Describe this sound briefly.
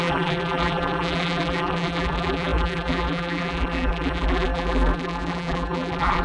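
City street traffic.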